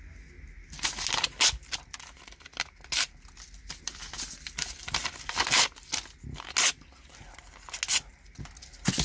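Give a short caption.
Paper being torn up by hand.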